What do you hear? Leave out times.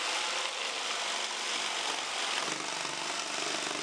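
Handheld power saw cutting through pink foam board, its blade buzzing steadily.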